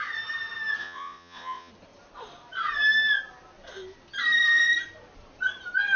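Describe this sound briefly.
A woman's voice crying out in high-pitched squealing wails, about seven short cries with pauses between, some bending in pitch.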